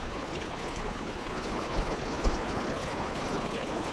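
Steady, gentle rain falling, with city traffic running underneath and two brief low thumps about two seconds in.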